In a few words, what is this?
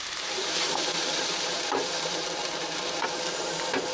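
frying food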